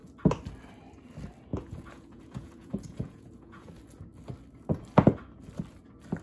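Wooden spoon mixing ground meat in a stainless steel bowl: irregular knocks and clacks of the spoon against the bowl, with a loud cluster of knocks about four and a half seconds in.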